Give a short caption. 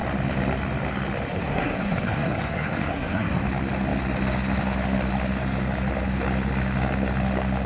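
EH-101 Merlin three-engine military helicopter hovering low, its rotor and turbines making a steady, loud thrum with a fast low beat.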